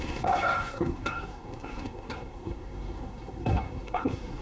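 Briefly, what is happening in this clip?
Butter-fried mushrooms sizzling as they are scraped out of a hot frying pan into a stockpot with a metal slotted spatula, with scraping and small clicks of the spatula on the pan.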